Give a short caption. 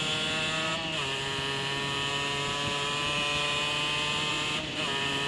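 Rieju SMX 50cc two-stroke moped engine under hard acceleration through the gears on the stock exhaust, heard from on the bike.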